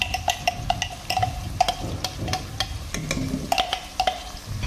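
A spoon stirring chopped onions and green chillies in a metal kadai: quick, irregular clinks and scrapes against the pan, each with a brief metallic ring, over the sizzle of the vegetables frying in hot mustard oil. The clinks stop in the last second.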